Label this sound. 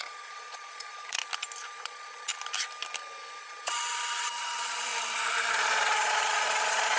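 cutting board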